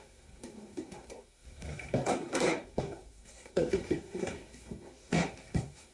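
Kitchenware being handled: a plate scraped and clattering against a plastic food container, then a plastic lid pressed on, with one sharp snap about four and a half seconds in.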